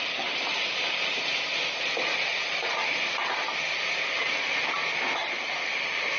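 Vegetables sizzling in hot oil and fried tomato in an aluminium pressure cooker pot, a steady frying hiss, with a steel spoon clinking and scraping against the pot now and then as they are stirred in.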